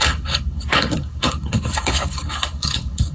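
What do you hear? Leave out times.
Tarot cards handled and laid down on a table: a series of light clicks and taps of card on card.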